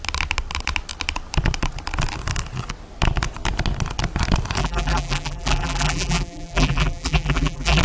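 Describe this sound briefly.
Long fingernails rapidly tapping and scratching across the surface of dark chocolate bars, right at the microphone. The strokes come in quick flurries broken by a few brief pauses.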